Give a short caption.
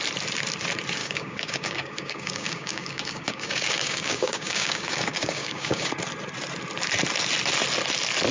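Padded plastic FedEx Pak mailer crinkling and crackling as hands handle it and tear it open.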